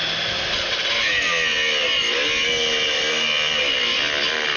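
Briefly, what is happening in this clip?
Cordless angle grinder cutting through a scrap transformer's coil and steel core: a steady high whine, its pitch sagging and recovering over and over as the disc bites into the metal under load.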